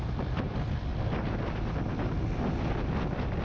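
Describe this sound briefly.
Wind buffeting the microphone of a motorcycle-mounted camera at about 60 km/h, a loud steady rush with constant flutter, over the motorcycle's engine running.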